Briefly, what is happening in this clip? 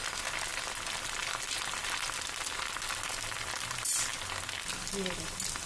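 Suji (semolina) cutlets deep-frying in very hot oil in a kadhai: a steady crackling sizzle.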